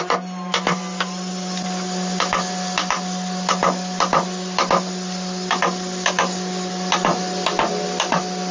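Hammer driving nails into a wooden desktop panel: sharp knocks, often in quick pairs, roughly two a second, over a steady low hum.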